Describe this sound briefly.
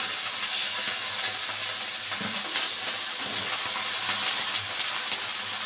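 Napa cabbage sizzling as it stir-fries in a large wok, with a spatula scraping and clattering against the pan now and then.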